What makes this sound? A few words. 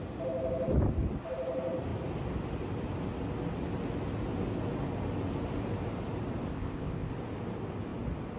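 train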